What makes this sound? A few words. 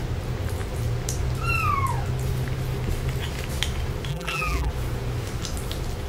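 kitten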